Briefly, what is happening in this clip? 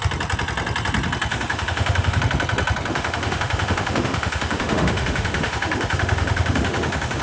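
Single-cylinder diesel engine of a two-wheel walking tractor running steadily under load while pulling a disc plough through sandy soil: a fast, even beat that grows louder and softer from time to time.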